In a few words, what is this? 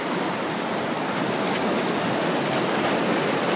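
surf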